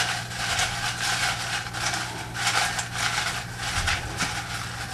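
A hand rummaging through paper slips inside a ceramic mug, a run of light rustling and scratching over a faint steady low hum.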